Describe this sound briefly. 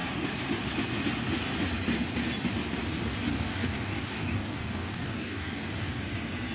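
Double-stack container cars of a Union Pacific intermodal train rolling past close by: a steady rumble and clatter of steel wheels on rail.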